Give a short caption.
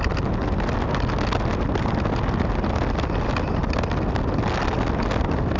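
Steady wind noise buffeting the microphone of a camera on a mountain bike riding a gravel track, mixed with the tyres on the gravel.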